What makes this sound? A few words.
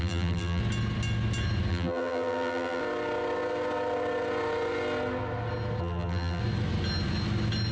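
train horn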